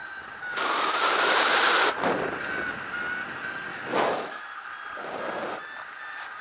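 Paraglider's audio variometer beeping a climb tone, a quick run of short high beeps, while wind rushes over the microphone in gusts, loudest from about one to two seconds in and again briefly about four seconds in.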